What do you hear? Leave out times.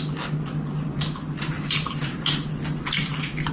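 A person chewing a mouthful of fried rice close to the microphone: a string of irregular soft wet mouth clicks and smacks.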